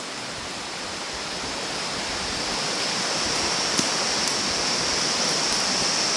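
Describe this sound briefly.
Rushing water of a rocky forest river, a steady hiss of noise.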